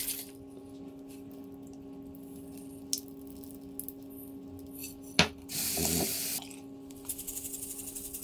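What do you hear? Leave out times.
Water pouring from an old glass soda bottle into a bathroom sink, with BBs rattling and clinking inside the glass as it is tipped.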